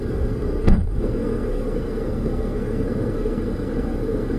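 Steady low rumble of engine and road noise inside a Dodge minivan's cabin, with a single sharp thump about a second in.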